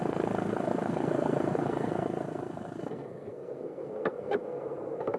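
Helicopter rotor chop and turbine running close by, a fast, even beat. About two and a half seconds in it cuts off, leaving a quieter background with a few sharp knocks of bricks thrown onto a rubble pile.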